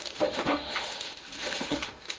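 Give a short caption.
A clear plastic bag crinkling and rustling as wooden pen blanks are handled and sealed into it, with scattered sharp knocks and clicks from the handling.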